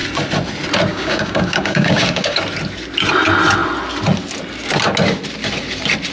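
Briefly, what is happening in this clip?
Water running and gurgling in a kitchen sink drain that is being cleared of a grease clog, with many sharp knocks and clatters from the plumbing work.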